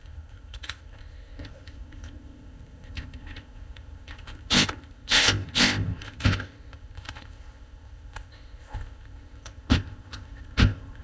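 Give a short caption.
Hand screwdriver and small metal parts clicking, knocking and scraping against the furnace's sheet metal as the freshly cleaned flame sensor is screwed back into the burner assembly, in irregular clusters over a steady low hum.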